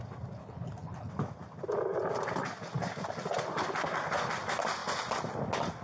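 Quick, irregular clacks and knocks as a deputy opens his patrol car door and climbs out, his gear rattling against the body camera.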